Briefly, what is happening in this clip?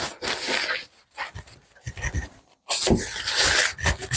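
Paper towel rubbed over glued wooden slats to wipe off glue squeeze-out, in a run of short, irregular scrubbing strokes. A longer paper rustle opens the sound.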